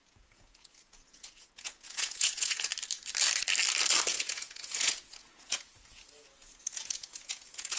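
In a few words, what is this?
card pack wrapper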